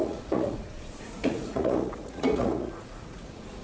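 Wooden spatula stirring a thick coconut-milk curry in a frying pan, scraping through the sauce and against the pan in uneven strokes about every half second.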